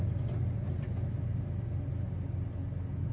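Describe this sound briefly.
Truck's diesel engine running at road speed, heard from inside the cab.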